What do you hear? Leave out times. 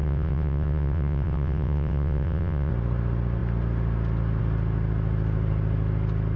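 Subaru WRX STI's turbocharged 2.0-litre flat-four engine running steadily at low revs as the car drives slowly, heard from inside the cabin with road noise.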